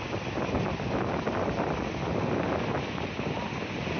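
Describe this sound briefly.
Muddy floodwater of a river in spate rushing past, a steady, even noise, with wind buffeting the microphone.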